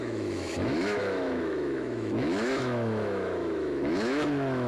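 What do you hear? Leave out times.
A BMW M4 (F82)'s twin-turbo inline-six is revved at standstill through a Rowen full-titanium straight-through exhaust with no catalyst.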